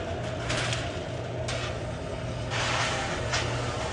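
Commercial walk-in rack oven running: a steady mechanical hum from its blower and burner, with a few short rushes of noise about one, two and three seconds in.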